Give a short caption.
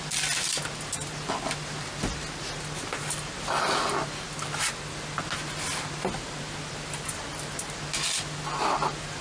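Books and a notebook being handled and set down on a wooden desk: scattered light taps and knocks, with a few short rustles and slides of covers and paper, over a faint steady hum.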